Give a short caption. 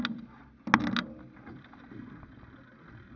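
Water and wind rushing past a Farr 280 sportsboat under sail, swelling louder now and then, with a few sharp knocks and clatters on deck.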